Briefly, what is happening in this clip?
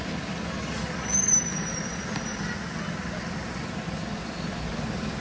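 Busy street ambience.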